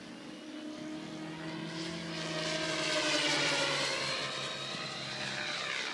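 A small propeller-driven aircraft flying past, its engine getting louder to a peak about three and a half seconds in, then dropping in pitch as it passes and moves away.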